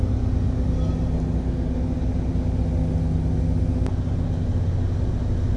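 An engine running at a steady idle, a low hum made of a few steady tones, with a single sharp click about three and a half seconds in.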